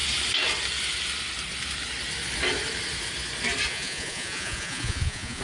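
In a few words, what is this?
sizzling steak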